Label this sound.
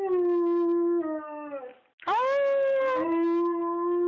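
dog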